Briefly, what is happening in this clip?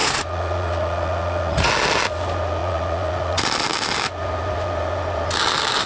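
Wire-feed welder tack welding steel plate: six bursts of crackling arc.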